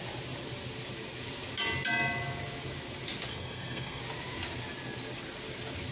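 Metal tongs strike a stainless steel wok twice, sharply, about one and a half seconds in, and the pan rings briefly. Lighter taps follow a little later. Underneath is the low steady sizzle of pork rinds (chicharon) frying in oil.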